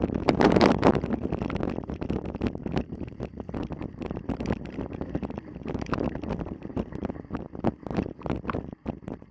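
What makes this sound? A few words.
mountain bike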